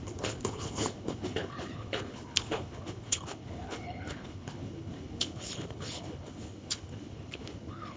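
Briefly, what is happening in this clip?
Close-up eating sounds: a man chewing and crunching green beans, with many sharp wet mouth clicks and smacks throughout.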